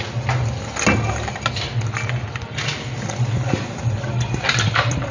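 Boiled corn kernels tipped and pushed out of a steel bowl into a cooking pot, with scattered light clicks and taps of metal, over a low steady hum.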